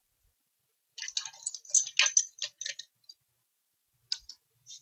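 Charcoal scratching on drawing paper: a quick flurry of scratchy strokes, a single click about four seconds in, then short, even strokes about three a second near the end.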